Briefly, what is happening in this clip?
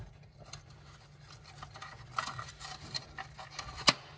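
Scattered light clicks and taps of a plastic under-cabinet LED light housing and its wires being handled, as the wires are pushed through a hole in the housing.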